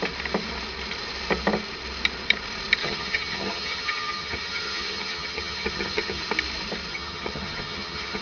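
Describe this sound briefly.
Steady rush of air over a camera mounted on a hang glider in flight, with irregular rattling clicks from the glider's frame and sail.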